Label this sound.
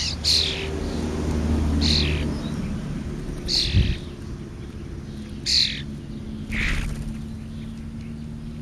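birds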